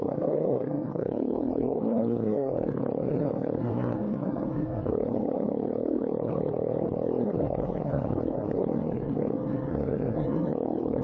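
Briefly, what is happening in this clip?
KTM 350 Six Days' single-cylinder four-stroke engine being ridden hard, its revs rising and falling as the rider works the throttle and gears, with several short dips where the throttle is rolled off or a gear is changed.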